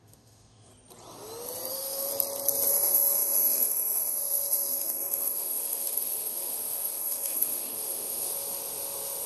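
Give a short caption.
Dyson DC14 upright vacuum cleaner running.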